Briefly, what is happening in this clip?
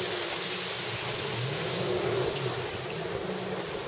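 Jet ski engine running hard as the craft spins in tight doughnuts, with churning spray and wind on the microphone.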